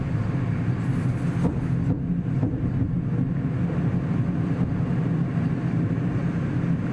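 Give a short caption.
Steady rumble of a moving passenger train heard from inside the carriage, with a few faint knocks from the running gear.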